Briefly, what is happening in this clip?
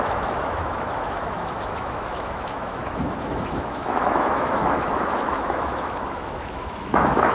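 A steady rushing hiss with several sudden deep booms that rumble and fade.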